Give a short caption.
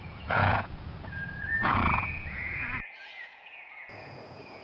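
A series of different animal calls one after another, separated by short gaps.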